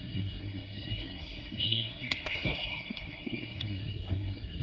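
Water sloshing and rumbling against a phone held half-submerged at the waterline, with birds chirping in the background and a few sharp clicks about halfway through.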